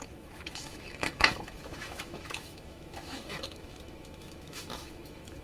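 Paper rustling and crinkling as a page of a large hardcover picture book is turned by hand, with the sharpest flap of the page about a second in.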